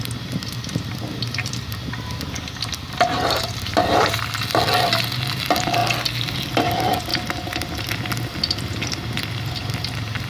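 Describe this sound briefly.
Eggs frying in oil in an aluminium pan over an open wood fire: a steady sizzle with a dense run of small crackles and spits.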